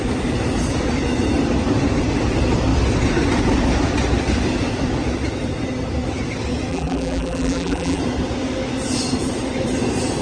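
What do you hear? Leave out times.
BNSF intermodal freight train's container-laden well cars rolling past close by: a continuous rumble of steel wheels on rail, with a few brief sharp clanks.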